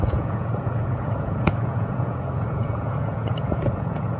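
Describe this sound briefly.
Metal fishing pliers clicking against a hard-bait lure and its hooks as the lure is worked out of a small fish's mouth.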